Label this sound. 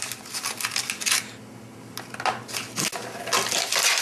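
food pouch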